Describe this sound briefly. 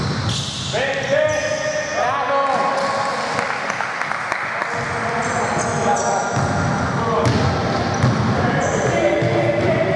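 A basketball being dribbled and bouncing on a hardwood gym floor during play, with players' voices calling out across the reverberant hall.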